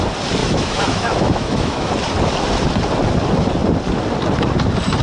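Wind buffeting the microphone over water rushing and splashing along the hull of a Jeanneau Sun Fast 3200 racing sailboat heeled under sail.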